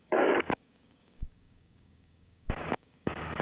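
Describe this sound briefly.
Aircraft headset audio cutting in and out in about five short bursts of radio or intercom sound, each switching on and off abruptly with dead silence between.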